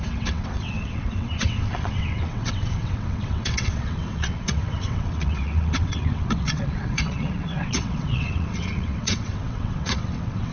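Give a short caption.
Irregular sharp knocks and clicks of a digging tool striking soil and roots, over a steady low hum.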